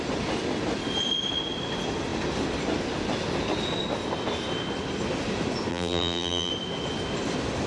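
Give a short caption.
Freight train cars (boxcars, tank cars and gondolas) rolling steadily past, their steel wheels running over the rails.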